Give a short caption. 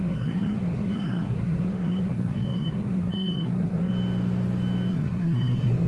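Heavy port machinery running with a steady deep engine drone.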